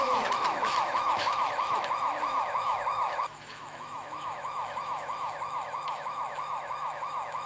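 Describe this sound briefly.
Police siren in fast yelp mode.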